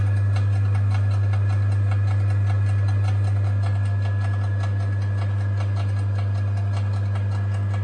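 Myford ML7 lathe's electric motor running with a steady low hum and a light, even ticking.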